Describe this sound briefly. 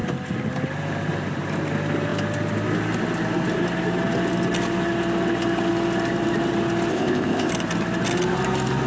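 Kubota RTV 1140 CPX's three-cylinder diesel engine running as the machine drives off on rubber tracks through snow.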